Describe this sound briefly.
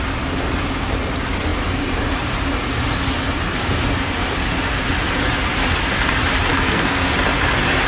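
Model trains running on the layout's track.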